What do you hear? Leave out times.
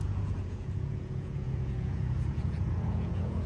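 A steady low rumble of an engine running, unchanging throughout.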